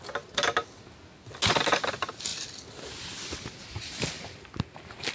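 A few scattered sharp clicks and knocks, the loudest a little under one and a half seconds in, with light rustling between, from handling a steel-bladed harvesting pole among dry fallen oil palm fronds.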